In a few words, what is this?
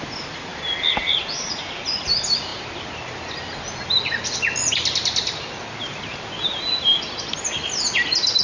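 songbird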